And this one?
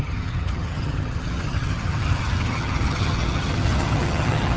Sound effects > Vehicles
Bus driving towards the microphone , recorded on iphone 8 mic